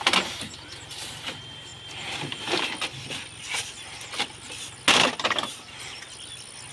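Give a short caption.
Plastic produce crates clattering as they are handed down off a truck bed and dropped onto a stack.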